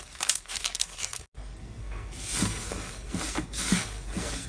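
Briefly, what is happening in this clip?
Clear slime packed with beads being stretched and pressed by hand, a dense crackling and popping.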